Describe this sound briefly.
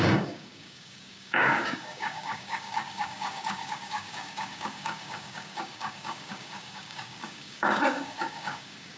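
A knife mincing a garlic clove on a wooden cutting board.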